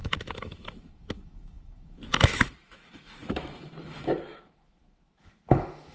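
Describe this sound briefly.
Irregular clicks, knocks and scraping from a hand plastisol injector and a clamped soft-plastic lure mould being worked during an injection.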